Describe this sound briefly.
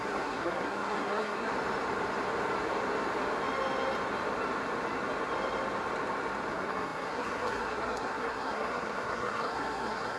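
Car driving at steady speed, its engine and tyre noise heard from inside the cabin.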